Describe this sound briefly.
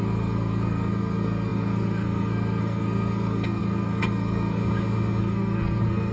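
Cummins diesel pickup engine idling steadily with its exhaust stack through the hood, heard from inside the cab.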